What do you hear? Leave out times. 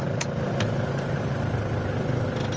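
Camper van's engine idling steadily, heard from inside the cab.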